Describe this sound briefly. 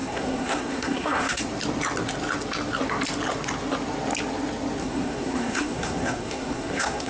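A person biting and chewing fresh green herb stems close to the microphone, with many irregular sharp crunches.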